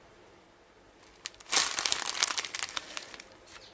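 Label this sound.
plastic bag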